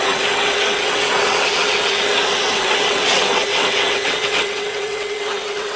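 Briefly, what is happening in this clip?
Ryobi PCL733 18V cordless 1-gallon wet/dry vacuum running steadily, sucking sawdust and wood chips off a carpeted car floor mat through a small nozzle: an even motor whine over rushing air, with a few brief clicks.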